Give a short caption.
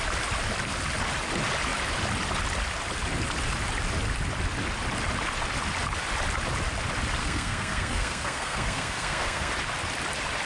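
Wind buffeting a camera microphone mounted on the foredeck of a Streaker sailing dinghy, with water rushing and splashing along the hull as the boat sails fast in gusty wind.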